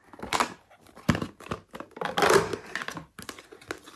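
Small plastic lunchbox pots handled and knocked together: a few separate clicks and clacks with brief scraping, the loudest about two and a half seconds in.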